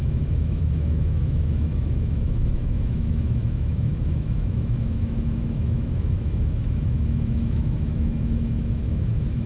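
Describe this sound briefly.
Low, wavering rumble of wind buffeting a small camera's microphone.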